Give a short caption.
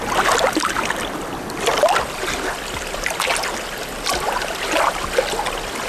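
Riverside outdoor ambience.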